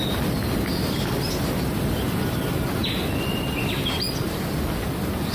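Natural forest ambience: a steady low background hiss with a few faint, short chirping calls, one of them a held note about two and a half seconds in.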